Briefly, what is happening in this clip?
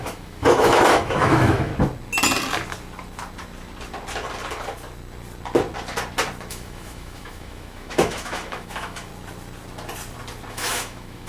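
Kitchen clatter of pots, dishes and utensils being handled.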